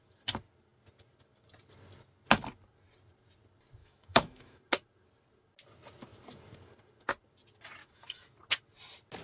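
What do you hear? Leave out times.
Sketchbooks, drawing pads and paper rolls being set down and stacked on a wooden desk.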